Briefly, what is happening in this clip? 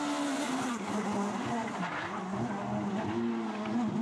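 Škoda Fabia S2000 rally car's two-litre naturally aspirated four-cylinder engine at full throttle, fading in and growing louder as it approaches.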